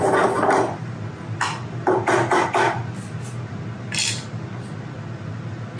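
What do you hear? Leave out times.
Wooden spoon stirring chopped pecans toasting in butter in a small saucepan, with scattered light knocks and scrapes against the pan.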